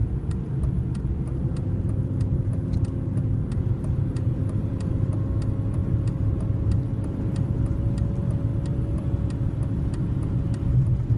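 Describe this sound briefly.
A car's engine and road noise heard from inside the cabin while driving at steady speed, a low rumble with a hum that drifts slightly up and down in pitch.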